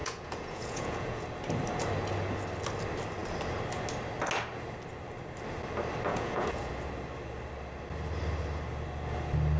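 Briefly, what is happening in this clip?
Plastic clicks, taps and knocks as a Toshiba Satellite L355 laptop's keyboard and plastic trim strip are handled and pressed back into place, ending in a quick run of clicks.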